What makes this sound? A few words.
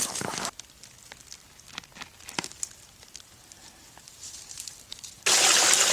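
stream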